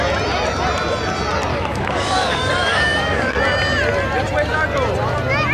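Several overlapping voices of children and adults talking and calling out at once, some high-pitched, none clear enough to make out, over a steady low hum.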